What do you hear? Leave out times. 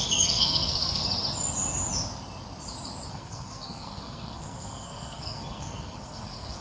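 Small songbirds singing faintly.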